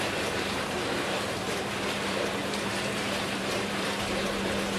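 Multihead weigher and vertical packing machine running: a dense, steady rattling clatter of snack pieces and the weigher's hopper mechanism, over a constant low hum.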